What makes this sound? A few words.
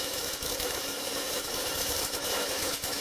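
welding arc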